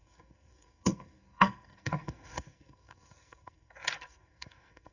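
Handling noise: a few sharp knocks and taps as plastic toy figures are moved about on a wooden tabletop and the recording phone is handled, then a brief rustle about four seconds in.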